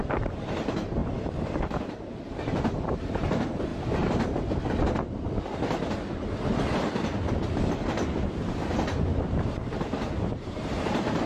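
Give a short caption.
Diesel freight locomotive sounding its horn as it comes up and passes.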